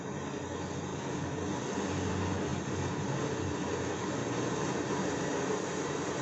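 General Master pressure kerosene stove burning used cooking oil: a steady rushing hiss of the fuel jet and flame with a low hum under it, getting a little louder about one and a half seconds in. The burner is still preheating, its flame yellow around the burner cup rather than blue.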